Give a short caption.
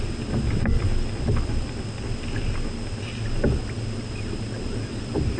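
Low rumble of water and wind around a sea kayak, with a few short sharp knocks on the boat.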